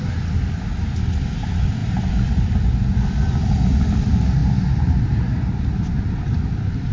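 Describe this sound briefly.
Street traffic at a town intersection: a steady rumble of car engines and tyres.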